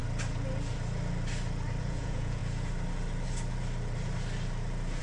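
Auto-rickshaw engine idling steadily while the vehicle stands still, with a few short clicks over it.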